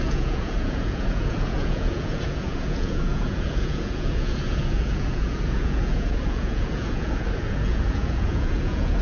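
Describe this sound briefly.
City street traffic.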